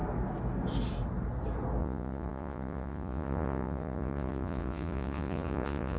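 Flat paintbrush scratching and dabbing acrylic paint onto a stretched canvas, in quick repeated strokes starting about four seconds in, over a steady low background rumble.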